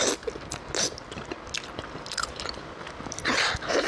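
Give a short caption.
Close-miked eating: a person biting into and chewing pieces of spicy pork, a quick irregular string of short clicks and smacks.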